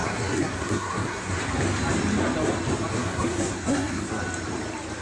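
Vehicle engine running at low speed with a steady low hum as it wades slowly through floodwater, with water sloshing around it.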